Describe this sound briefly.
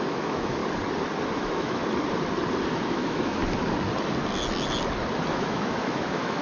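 Fast, murky mountain river rushing over rocks in a steady wash of noise, running high with runoff.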